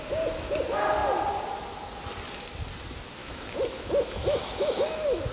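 An owl hooting in the forest: two series of short hoots on one pitch, about five in each, the second series starting about three and a half seconds in.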